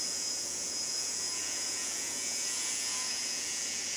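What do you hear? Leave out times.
Sliding-table panel saw running with a steady high whine, its circular blade cutting through wood.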